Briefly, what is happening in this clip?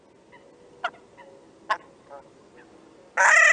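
Great crested grebes calling: a few faint short notes.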